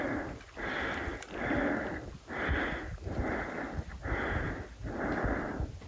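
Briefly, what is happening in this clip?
A person breathing hard close to the microphone.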